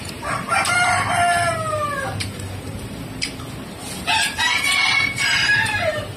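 A rooster crowing twice, about four seconds apart. Each crow lasts about two seconds and drops in pitch at the end.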